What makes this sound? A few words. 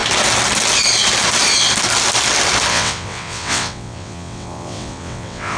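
bird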